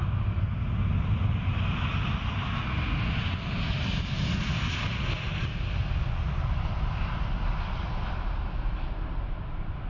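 Rolls-Royce Trent XWB engines of an Airbus A350-1000 at takeoff thrust: a steady deep rumble with a rushing hiss that swells about halfway through as the jet rolls past and then eases off.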